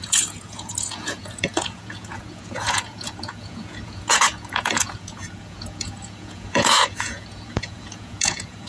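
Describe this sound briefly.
Close-up chewing of chicken adobo and rice with crisp scorched rice (tutong).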